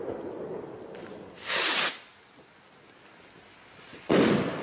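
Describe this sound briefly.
Firework stick rockets.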